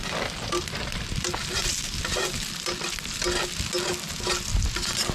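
Egg frying in hot fat in a cast-iron skillet over a campfire: a steady sizzle with frequent sharp crackles and pops.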